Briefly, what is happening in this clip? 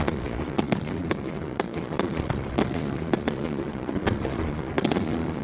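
Aerial fireworks display.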